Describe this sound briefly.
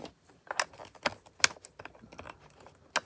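Sharp clicks and rattles of power connectors and cables being handled and plugged together, irregular and scattered.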